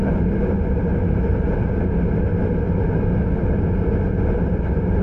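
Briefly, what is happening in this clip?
Hankyu 9300 series electric train with Toyo IGBT-VVVF traction equipment running at a steady speed, heard from inside the car: an even, constant rumble of wheels and traction gear on the rails, with no rise or fall in pitch.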